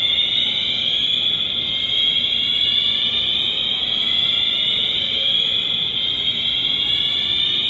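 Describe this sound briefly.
Building fire alarm system sounding: a high tone sweeping upward, repeated over and over without pause.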